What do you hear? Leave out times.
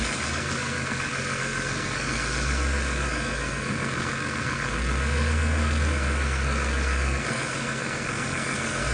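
Wheel loader's diesel engine working, its pitch rising and falling as it revs while scooping and lifting manure.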